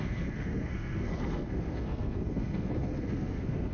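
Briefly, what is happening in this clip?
Steady wind rushing over a helmet camera's microphone on a downhill skateboard running at about 30 to 33 mph, mixed with the roll of its wheels on asphalt.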